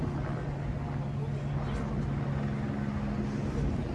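Steady low mechanical hum holding two tones, under the general noise of a busy footbridge crowd.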